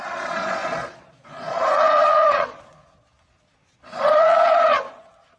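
African elephant trumpeting: three calls of about a second each, the first quieter than the next two, with a short gap before the second and a longer one before the third.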